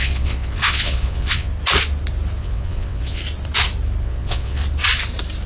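Small plastic zip-lock bags of diamond-painting drills crinkling as they are handled and sorted: a string of short, separate rustles, with a brief lull midway.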